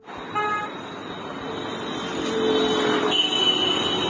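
Roadside traffic noise with a short vehicle horn toot about half a second in, then a steadier engine or horn tone from a passing vehicle.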